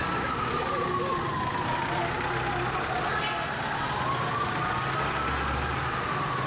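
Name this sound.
siren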